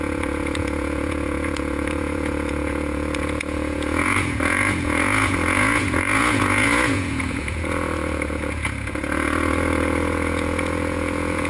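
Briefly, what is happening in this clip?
Quad's engine running while it is ridden on a dirt trail.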